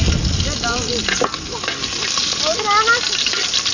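A hand stirring and swishing food in water in a metal pot, a steady wet scraping and sloshing.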